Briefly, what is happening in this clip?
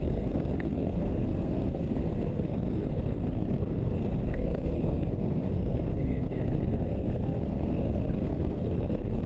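Wind rushing over the microphone of a camera mounted on a hang glider in flight: a loud, steady low rumble of buffeting air.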